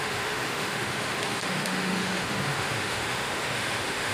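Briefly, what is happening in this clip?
Diced mixed vegetables and tofu sizzling steadily in a frying pan as tomato sauce is squeezed in from a pouch.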